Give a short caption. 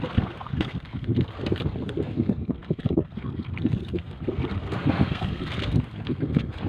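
Wind buffeting the microphone in uneven gusts, over sea water splashing against the hull of a small outrigger boat.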